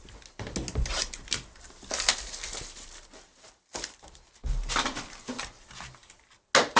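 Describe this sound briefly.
Hands handling a cardboard trading-card hobby box and a foil card pack: irregular rustling and crinkling.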